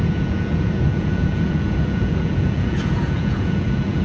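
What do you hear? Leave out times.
Steady cabin noise inside a Boeing 737-800 in flight: a low rush of airflow and the hum of its CFM56-7B turbofan engines, with a few faint steady whining tones over it.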